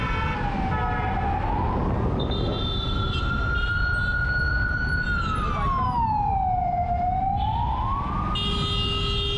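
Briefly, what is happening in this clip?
Steady street-traffic and engine noise with many short horn honks from several vehicles.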